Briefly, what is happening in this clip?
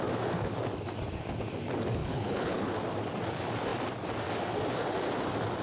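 Wind rushing over the microphone of a camera mounted on a moving car, mixed with steady road noise from the car driving. The sound is a dense, steady rush that swells and eases slowly.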